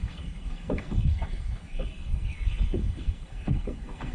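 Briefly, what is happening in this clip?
Small waves slapping and knocking irregularly against the hull of a bass boat, with a few short high chirps.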